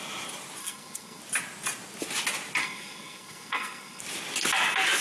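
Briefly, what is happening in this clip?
Light, scattered metallic clicks and taps from hands working the perforated rotating screen and starter clutch on the flywheel of a 5 hp Briggs & Stratton engine.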